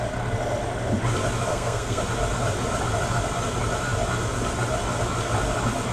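KitchenAid stand mixer running steadily with a dough hook, kneading bread dough: a steady motor hum with hiss, which grows brighter about a second in.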